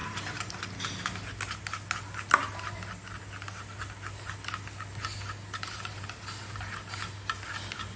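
Metal spoon beating raw eggs in a plastic bowl: a fast, even clicking of the spoon against the bowl, with one sharper knock about two seconds in, over a low steady hum.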